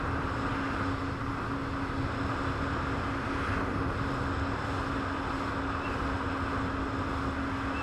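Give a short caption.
Jet ski engine running at a steady speed, holding one unchanging tone under a constant rushing noise.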